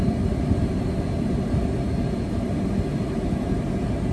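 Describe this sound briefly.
RAM 5500's 6.4-litre gas V8 idling, heard from inside the cab, with the air-conditioning blower running on a cold vent test.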